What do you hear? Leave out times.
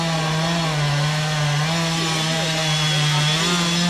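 A small engine running, its speed wavering up and down in light revs.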